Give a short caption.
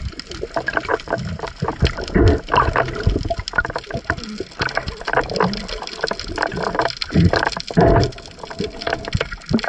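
Water movement heard underwater.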